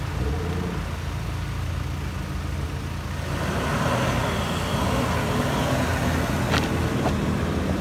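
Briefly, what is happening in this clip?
Ford Ranger pickup truck engines crawling over a rough dirt off-road track.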